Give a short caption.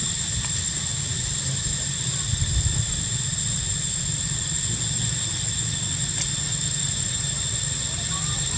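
Steady, unbroken high-pitched drone of insects, over a constant low rumble.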